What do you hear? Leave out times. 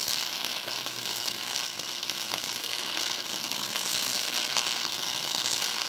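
Stick (shielded metal arc) welding with a 1/8-inch 5P Plus E6010 rod on AC.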